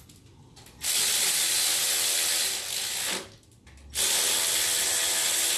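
Cordless electric ratchet running in two spells of about two seconds each, with a short pause between, driving a bolt in on an engine's intake manifold.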